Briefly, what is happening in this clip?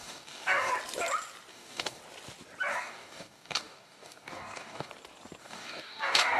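A pack of hunting hounds giving tongue as they run a trail.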